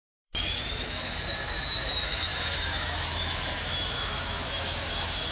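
Large circular sawmill blade, powered by a steam engine, spinning free with no log in the cut: a steady high whine over a low rumble and hiss. It starts about half a second in.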